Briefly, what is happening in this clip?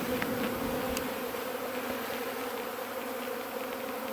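A swarm of honeybees buzzing around their hives, a steady hum.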